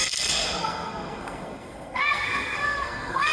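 Children's voices giving two short, high-pitched shouted calls in the second half, with a quick cluster of sharp clicks under half a second in.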